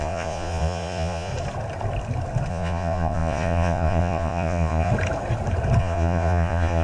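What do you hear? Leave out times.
Muffled underwater noise picked up through an action camera's waterproof housing.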